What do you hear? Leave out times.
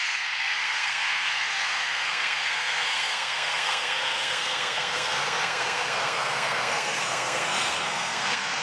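Eurofighter Typhoon's twin EJ200 jet engines howling loud and steady as the jet passes along the runway.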